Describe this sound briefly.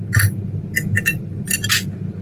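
Metal pick scraping and ticking against the cracked rear glass of an iPhone X, chipping glass away around the camera.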